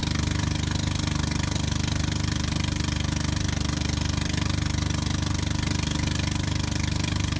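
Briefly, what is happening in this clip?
Motorboat engine running steadily at speed under the load of a tow, heard close from on board, with a steady rushing hiss over it.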